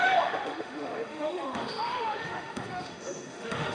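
Basketball being dribbled on a hardwood gym floor, bouncing at irregular intervals, amid the voices of players and spectators.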